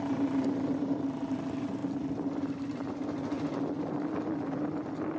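A steady engine drone at constant speed, with a rushing haze over it, slowly getting quieter.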